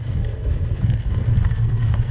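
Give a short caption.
Mountain bike riding on a dirt trail: tyres rolling over dirt and grit with the bike rattling, under a steady low rumble of wind on the microphone.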